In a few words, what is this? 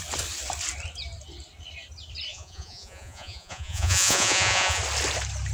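firecracker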